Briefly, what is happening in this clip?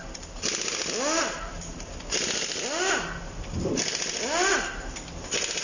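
A power wrench run in short trigger bursts on bolts at the top of a stripped Toyota 2GR V6 engine.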